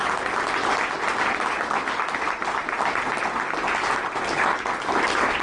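Audience applauding: a roomful of people clapping their hands, dense and continuous.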